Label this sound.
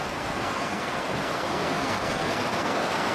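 ocean waves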